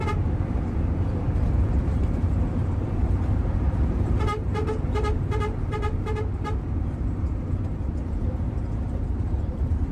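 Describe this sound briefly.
Hino AK8 bus's engine and road noise, a steady low drone inside the moving bus. Horn honks cut in over it.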